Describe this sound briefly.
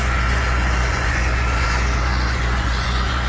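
Sandblasting rig running on a cement tanker's steel tank: a loud, steady deep drone with a constant high whine and a hiss on top.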